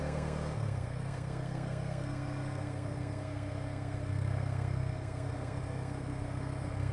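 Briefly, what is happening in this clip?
Yamaha XSR 155's single-cylinder four-stroke engine running as the motorcycle is ridden along the road. The revs drop and pick up again a few times.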